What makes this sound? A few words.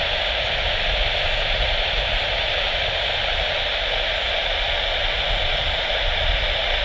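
radio static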